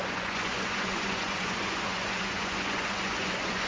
Bassin square Fleuriot de l'Angle (2)
Square Fleuriot de lAngle à Nantes ( 44 - France )
Bassin jet horizontal
26 March 2011, 14:21